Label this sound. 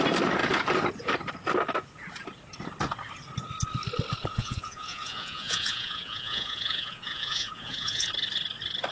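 clicks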